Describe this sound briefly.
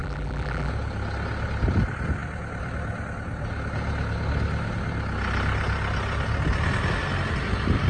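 A Taiyue 804 80 hp tractor's diesel engine running as the tractor is driven about, its sound swelling and fading a little. There are a few brief knocks.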